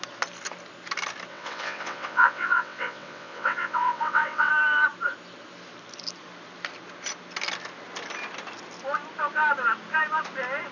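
Japanese drink vending machine's recorded voice saying "Akemashite omedetou gozaimasu" (Happy New Year), then a second short spoken prompt reminding the buyer to use a points card. Between the phrases come sharp clicks from the machine's buttons and coin mechanism, over a steady hum from the machine.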